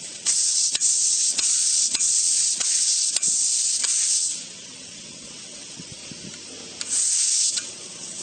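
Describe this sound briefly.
Pool brush scrubbing the pool wall in the water.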